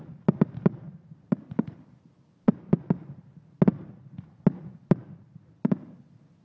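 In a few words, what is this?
fireworks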